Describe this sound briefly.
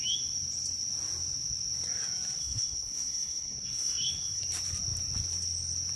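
A steady high-pitched insect chorus drones throughout, with a few short bird chirps scattered through it.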